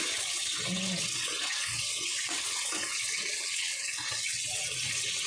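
Skewered pork belly frying in oil in a pan: a steady, high-pitched sizzle with small crackles, and chopsticks turning the skewers.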